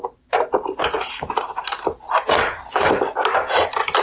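Gloved hands working a plastic wire harness clip loose inside a car's LED headlight housing: a busy run of plastic clicks, scrapes and rustles.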